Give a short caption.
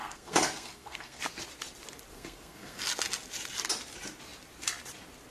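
Hook-and-loop wrist straps on leather gloves being pulled open and pressed shut, with the glove's leather and fabric rustling as it is handled: a string of short rips and rustles.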